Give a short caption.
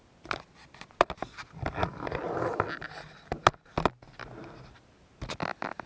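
Handling noise as the camera is picked up and repositioned on a table.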